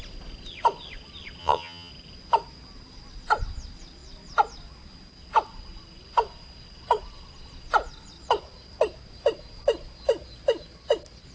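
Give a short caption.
Watercock calling.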